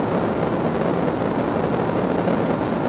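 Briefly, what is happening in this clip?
Steady noise of an Airbus airliner's jet engines and rushing air heard inside the passenger cabin during the climb after takeoff.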